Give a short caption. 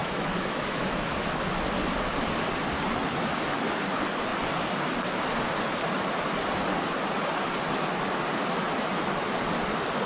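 The Vartry River rushing over rocks: a steady, even noise of fast-flowing water.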